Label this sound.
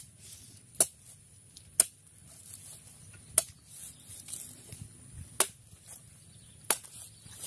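coconut shell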